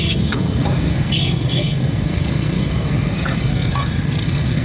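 Steady low engine rumble of street traffic, with a few brief high-pitched sounds over it.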